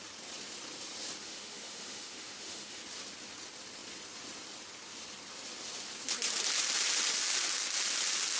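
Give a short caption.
Ground fountain firework spraying sparks with a steady hiss.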